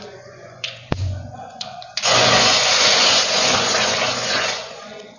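A hot tempering of oil with mustard seeds, asafoetida and curry leaves poured into a pot of sambar. After a couple of sharp clicks, a loud sizzle starts suddenly about two seconds in and fades out over the next three seconds.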